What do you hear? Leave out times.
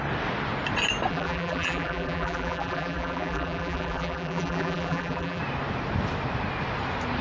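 Distant diesel freight locomotives working, a steady low rumble.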